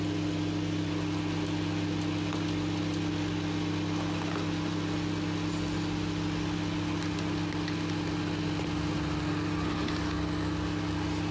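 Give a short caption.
Microwave oven running a timed heating cycle with its outer cover off: a steady electrical hum from the high-voltage transformer and magnetron, with the cooling fan.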